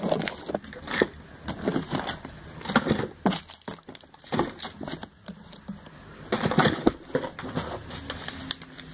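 Cosmetics packaging and catalogue paper being handled and moved around in an order box: irregular crinkling and rustling with small knocks, busiest near the start, around two and a half seconds in and around six and a half seconds in.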